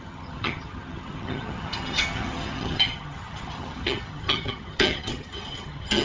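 Red engine stand being turned to rotate a bare D16 short block: a series of irregular metal clanks and knocks from the stand's rotating head and its steel bar, about eight in all, the loudest near the end.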